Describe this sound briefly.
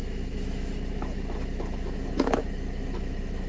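Car engine running slowly as its tyre rolls over a heap of rubber ducks.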